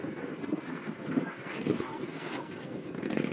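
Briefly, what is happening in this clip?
Busy street traffic of motorbikes and tuk-tuks: a steady mix of small engines running and passing, with a fast rattling putter.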